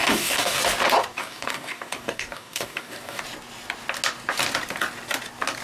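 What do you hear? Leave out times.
Clear plastic bag around a spool of 3D-printer filament crinkling and crackling as it is handled and cut open with a small pocket knife.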